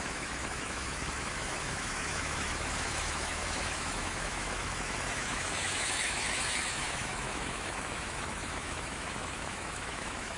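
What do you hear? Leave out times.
Torrential rain pouring onto a flooded street, a steady hiss.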